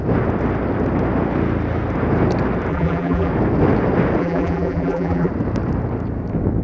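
Wind buffeting a helmet-mounted camera's microphone while riding an Arctic Cat M1100T turbo snowmobile, with its turbocharged four-stroke three-cylinder engine, fitted with a custom exhaust, running steadily underneath. There are a few light ticks scattered through.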